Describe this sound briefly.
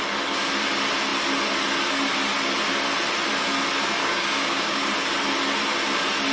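Steady blower noise with a low hum running underneath, from the fiber laser engraving setup while only its red aiming light is on and it is not yet marking.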